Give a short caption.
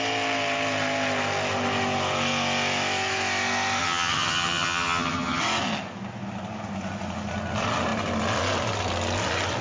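Engines of lifted Ford mud trucks running at high revs as they drive through a mud pit.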